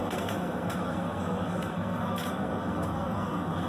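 A steady low hum with a few light clicks, four of them in the first two and a half seconds.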